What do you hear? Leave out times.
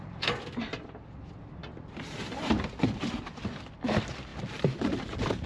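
Plastic trash bags and cardboard boxes rustling and crinkling as they are rummaged through by hand.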